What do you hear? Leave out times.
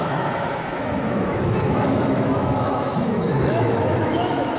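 Basketball being dribbled and bouncing on a hardwood gym floor, amid indistinct voices echoing in a large hall.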